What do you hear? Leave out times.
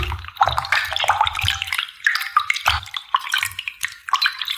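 Hands swishing and lifting thin potato slices in a glass bowl of cold water: irregular splashing and dripping.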